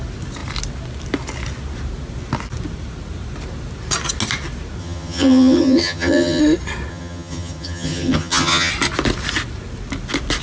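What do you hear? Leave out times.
Slime being stirred in a bowl: irregular clicks, taps and short scrapes of the utensil against the bowl.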